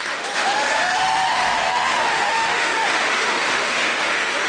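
Audience applauding, breaking out suddenly and loudly, with a long cheer sounding over the clapping for the first three seconds.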